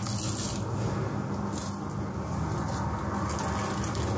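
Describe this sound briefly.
Fingers dipped into a small bowl of water and shaken off, giving soft wet splashes and small taps, scattered and irregular, over a faint steady low hum.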